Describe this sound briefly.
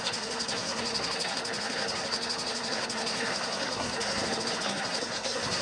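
Car engine idling with the automatic transmission in Drive and the brake held, picked up close to the underside of the car.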